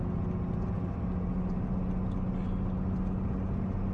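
Truck engine running with a steady low drone, heard from inside the cab.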